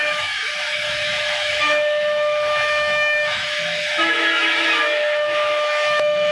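CNC router spindle running with its bit carving a wooden door panel: a steady high whine over the hiss of the cutting, the tone shifting slightly about three and a half seconds in.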